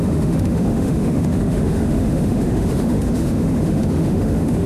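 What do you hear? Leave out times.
Jet engines of a Boeing 737, heard from inside the cabin over the wing.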